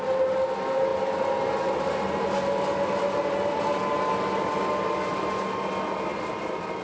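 Electric trolleybus heard from inside while riding: a steady whine from the traction motor and drive, with a main tone and a higher one drifting slightly in pitch over road and body noise, fading out near the end.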